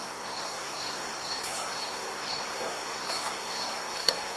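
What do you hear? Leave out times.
Insects chirping steadily.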